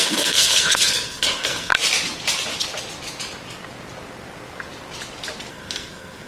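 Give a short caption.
Claws of a Pomeranian and a ferret skittering and clicking rapidly on a hardwood floor as the two run about.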